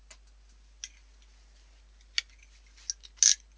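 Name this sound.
plastic ruler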